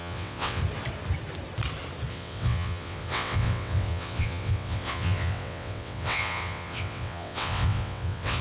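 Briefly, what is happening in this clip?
Badminton rally in an indoor arena.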